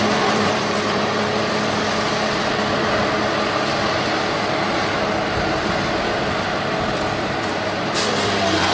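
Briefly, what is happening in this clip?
Tracked excavator's diesel engine running steadily with a low hum.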